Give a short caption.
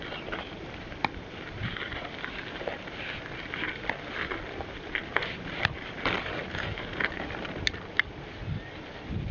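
Wind buffeting an action camera's microphone on a moving bicycle, rising and falling in gusts, with scattered rattles and knocks from the bike over a rough lane. A few short bird chirps come through briefly, about a quarter and again about half way through.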